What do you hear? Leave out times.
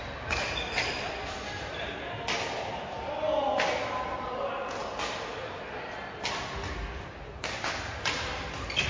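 Badminton rackets hitting shuttlecocks, many sharp cracks from this and neighbouring courts, with sneakers squeaking on the wooden floor, echoing in a large hall. Voices chatter throughout.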